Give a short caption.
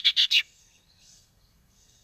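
Common iora singing in short loud phrases.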